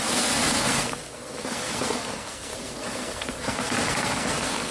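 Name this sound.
ambient noise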